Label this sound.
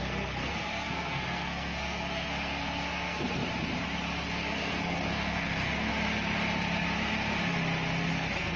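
forklift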